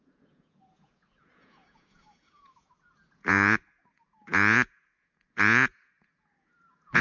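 Duck quacking: three loud, drawn-out quacks about a second apart, starting about three and a half seconds in, then a quick run of about six quacks near the end.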